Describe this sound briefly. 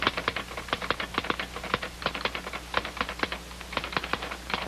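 Manual typewriter keys clacking in a rapid, uneven run, over a faint steady low hum.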